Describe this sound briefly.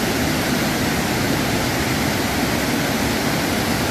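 Steady rushing of Štrbački buk, a wide multi-tiered waterfall, pouring over its travertine steps close by.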